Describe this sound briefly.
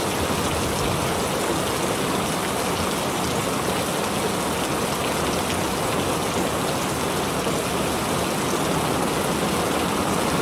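Steady rainfall, an even hiss of falling drops.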